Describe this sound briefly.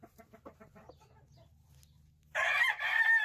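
A rooster crowing.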